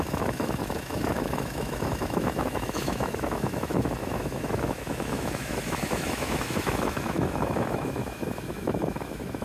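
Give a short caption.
Tuk-tuk's small engine running steadily as it drives along a dirt street, with the rumble of the ride.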